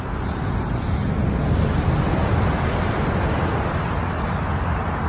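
Wind buffeting the microphone: a steady rushing noise with a low rumble, growing a little louder about a second in.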